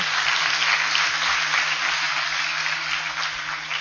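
Audience applauding, a dense patter of many hands clapping that thins out toward the end.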